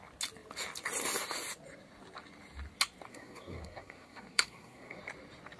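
A man eating pork fat and rice by hand, close-miked: soft wet chewing and mouth clicks, with a longer, noisier smacking sound about half a second in.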